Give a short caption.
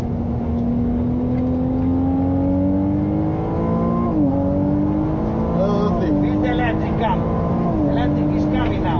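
Ferrari 296 GTB's twin-turbo V6 pulling hard under full power, its note climbing steadily through one long gear.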